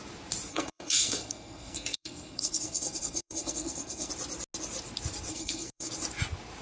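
Coloured pencil being rubbed back and forth on a paper card, a quick, faint rhythmic scratching of about four strokes a second, with a couple of louder single scrapes about a second in.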